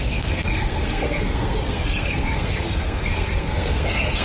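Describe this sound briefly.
Outdoor park ambience.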